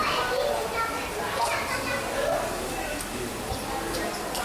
Rue du Jambon, Saint-Denis, France - Rue du Jambon Graffiti Area
This recording is one of a series of recording, mapping the changing soundscape around St Denis (Recorded with the on-board microphones of a Tascam DR-40).